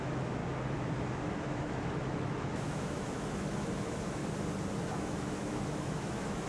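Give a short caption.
Steady rushing and splashing of liquid as a car body shell is dipped into and drawn out of a factory dip tank, with liquid pouring off it, over a low machinery hum.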